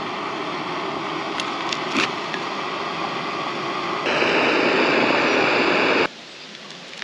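Steady hiss of rice cooking in a pot on a portable butane camp stove. The hiss turns abruptly louder and brighter a little over halfway through, then cuts off suddenly.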